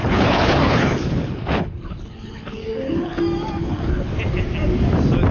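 Wind buffeting the microphone of a camera mounted on a Slingshot ride capsule as it swings through the air, with a loud rush about half a second in and a heavy low rumble throughout.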